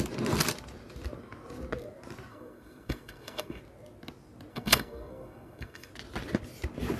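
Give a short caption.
Cardboard and paper handling as a shoebox is opened inside its shipping carton: scattered light taps, scrapes and brief rustles of the lid and tissue-paper wrapping.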